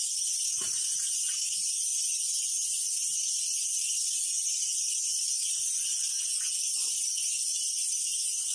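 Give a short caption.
Steady high-pitched buzzing of a forest insect chorus, with faint scattered clicks and rustles beneath it.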